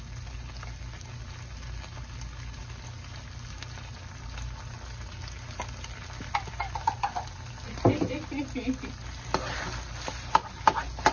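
Ground beef filling frying in a nonstick skillet with a steady sizzle. From about six seconds in, a slotted metal spoon stirs it, scraping and tapping against the pan in quick clusters of clicks and knocks.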